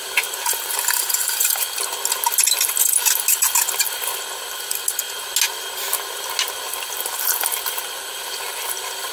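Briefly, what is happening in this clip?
Kitchen tap running into a stainless-steel sink, with scattered clinks and knocks as a brush and small parts are rinsed.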